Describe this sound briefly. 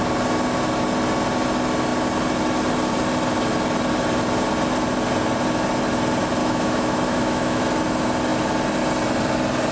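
Ferrari 250 GTO's 3.0-litre Colombo V12 heard from inside the cockpit while driving.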